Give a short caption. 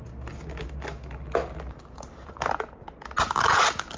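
Granola poured from a bag into a glass tumbler: a dense rattle of clusters landing on glass and on each other, with the bag crinkling and a metal spoon scraping against the glass.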